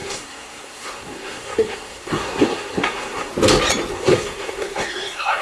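A person getting out of bed and walking across a carpeted room: quilt and bedding rustling, with a series of bumps and knocks, the loudest about three and a half seconds in. A short squeak that slides downward comes near the end.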